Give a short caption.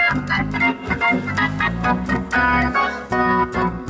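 Hammond organ played live with quick, crisply attacked chords and runs over sustained bass.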